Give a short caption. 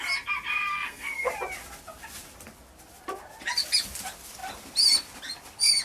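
Rooster calling with drawn-out, sliding calls and clucks.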